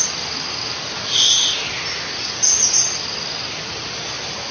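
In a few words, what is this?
birds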